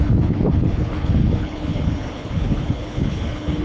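A RET metro train approaching the platform: a steady low hum over a rumble, with wind on the microphone.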